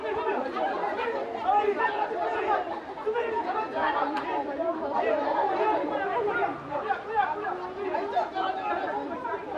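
A crowd of people talking at once, many overlapping voices with no single speaker standing out.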